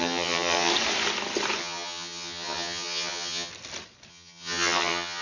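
Bagged ice cubes poured from a plastic bag into a cooler of liquid, rattling and splashing, with a brief lull about three and a half seconds in before more ice tumbles in.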